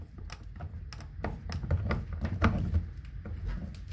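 Screwdriver turning and tightening the neutral terminal screw of a 50-amp range receptacle: irregular small metal clicks and scrapes over a low handling rumble.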